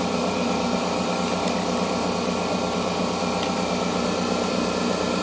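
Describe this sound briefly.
Shop air compressor running steadily with a fast, even pulsing chug, building tank pressure. It is not a quiet compressor.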